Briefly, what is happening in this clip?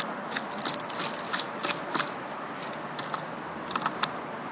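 Woodpecker pecking at a wooden bird feeder.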